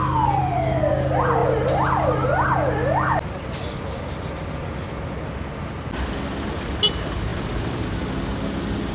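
An emergency vehicle siren falls in a long downward glide, then switches to fast up-and-down sweeps, over the steady drone of an engine running. Both cut off abruptly about three seconds in, leaving even street noise with a single short click later on.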